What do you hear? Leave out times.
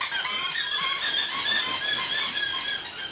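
Pomeranian at play during a bout of zoomies.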